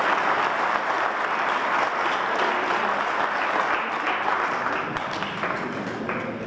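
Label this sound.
applause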